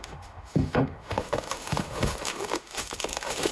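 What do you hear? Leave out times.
A cardboard retail box of Panini Mosaic football cards being handled and torn open.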